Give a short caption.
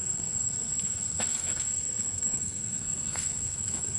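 Steady high-pitched insect drone, a single held tone, over a low steady rumble, with a few faint scattered clicks.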